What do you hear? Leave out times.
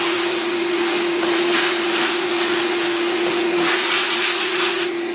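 Vacuum cleaner running steadily as its hose nozzle sucks acrylic chips off a CNC router bed, the hiss of the air rising and falling as the nozzle moves.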